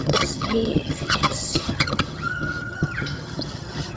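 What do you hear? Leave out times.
Irregular soft clicks and knocks of a phone being handled and moved against a window sill.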